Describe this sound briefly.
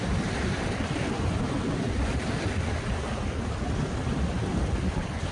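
Strong steady wind buffeting the microphone over the wash of sea waves.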